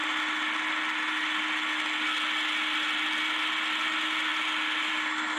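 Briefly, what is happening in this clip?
Electric food processor running steadily, its blade chopping a kebab mince mixture in the plastic bowl, with an even motor hum.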